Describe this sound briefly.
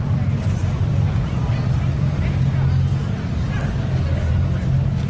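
A car engine running at low revs: a deep, steady rumble that holds throughout, with crowd chatter over it.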